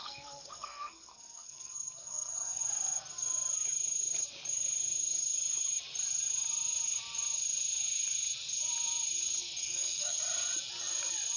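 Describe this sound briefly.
Chickens clucking, with small birds chirping in quick high trills.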